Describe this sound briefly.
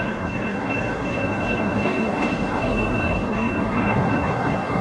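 Railroad crossing bell ringing steadily while a light-rail train rolls past with a broad rumble.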